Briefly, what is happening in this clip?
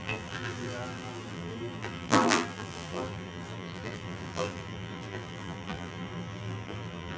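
A spatula stirring chana dal and koftas in an aluminium pot: soft scraping with a few light knocks of the spatula against the pot.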